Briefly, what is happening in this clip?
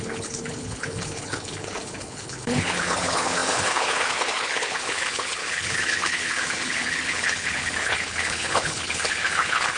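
Two whole barramundi sizzling as they shallow-fry in hot oil.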